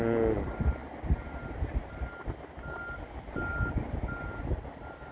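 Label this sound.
backup alarm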